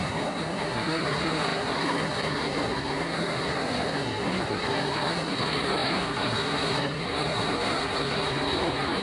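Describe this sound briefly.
Emergency vehicle siren: a rapid yelp.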